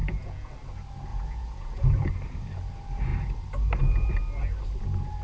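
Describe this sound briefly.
Steady low rumble aboard a small outboard-powered fishing boat at sea, with scattered sharp knocks and short, thin whistling tones that come and go.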